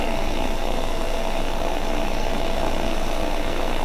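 ATMAN ATOM-2 battery-powered aquarium air pump running with a steady hum, driving air through an airline to a larger air stone bubbling in a fish tub. The bigger air stone lowers the pump's noise, but it is still fairly loud.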